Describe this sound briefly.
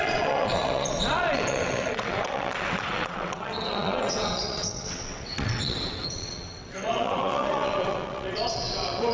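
Live sound of a basketball game in a large gym: a basketball bouncing and hitting the hardwood court again and again, with players' voices shouting and calling out in the hall.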